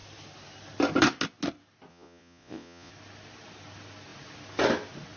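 Cookware being handled: a quick run of four sharp clacks about a second in, a lone click, and a louder clatter near the end, over a steady hiss that cuts off suddenly just before the end.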